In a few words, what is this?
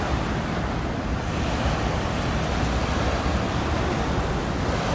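waves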